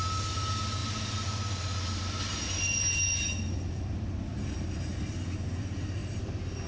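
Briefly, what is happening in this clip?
Norfolk Southern freight train rolling across a bridge.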